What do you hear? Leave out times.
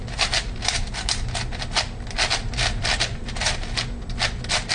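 ShengShou 8x8x8 puzzle cube being turned fast by hand during a speedsolve: a rapid, irregular clatter of plastic layers clicking, with a few brief pauses.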